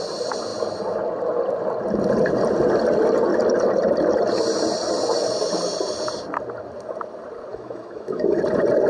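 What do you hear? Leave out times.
Scuba diver breathing through a regulator underwater: a short hiss on each inhale.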